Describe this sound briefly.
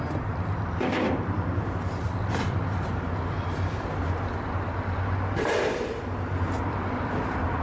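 A steady low mechanical hum.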